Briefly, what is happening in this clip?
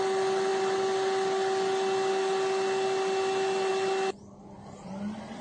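An electric motor running with a steady whine over a hiss.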